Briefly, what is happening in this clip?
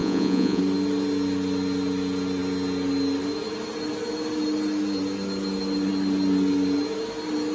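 Bagless upright vacuum cleaner running on carpet.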